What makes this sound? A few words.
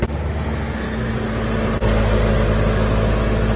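car engine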